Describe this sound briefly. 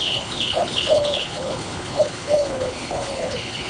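Water spilling through a gap in a stone pool wall and splashing into a rock basin below, a steady splashing rush.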